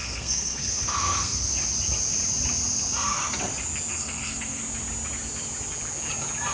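Outdoor insect chorus, a steady high-pitched buzz that pulses for the first second or so, then runs continuously and rises slightly in pitch about halfway through. Three short, lower-pitched calls sound over it, about a second in, around three seconds in and near the end.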